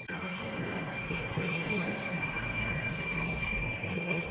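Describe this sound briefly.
Steady jet airliner noise heard inside the cabin: a low hum with a thin high whine.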